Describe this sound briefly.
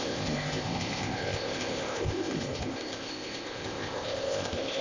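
Bagless upright vacuum cleaner running over a carpet rug, pushed back and forth. Its low tone swells and fades with each stroke over a steady motor whine. Scattered small crackles are debris being sucked up.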